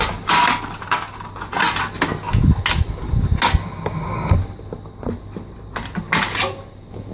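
Sheet-metal RF shield of an Amiga 500 being worked loose and lifted off the system board: a handful of sharp metallic clacks and rattles spread over several seconds, with handling rustle between them.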